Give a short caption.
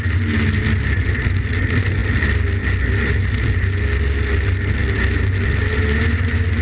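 Street stock race car's engine running hard, heard from inside the cockpit as a loud, heavy rumble.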